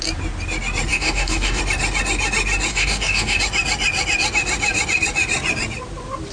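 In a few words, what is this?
fret saw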